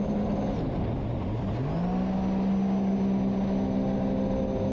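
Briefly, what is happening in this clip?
Sea-Doo personal watercraft engine running hard at high, steady revs. The pitch drops sharply and climbs straight back several times: short lifts and reapplications of the throttle.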